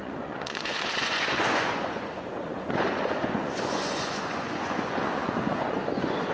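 Many fireworks going off at once: sky rockets launching and bursting among a continuous din of firecracker bangs and crackle. There are fresh loud surges about a half and two and a half seconds in.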